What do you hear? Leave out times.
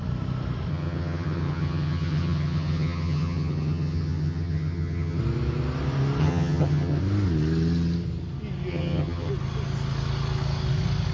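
Engine of a lifted off-road 4x4 running under throttle as it drives along a dirt track.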